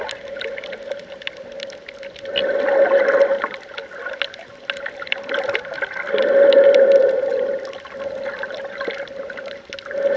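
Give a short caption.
Muffled underwater sound heard through a submerged camera.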